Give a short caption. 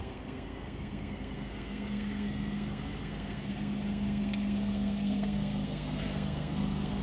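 A boat's motor running steadily.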